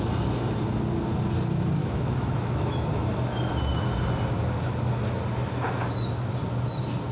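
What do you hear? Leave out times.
Steady rumble of passing street traffic, with a few short snips and clicks from barber's scissors.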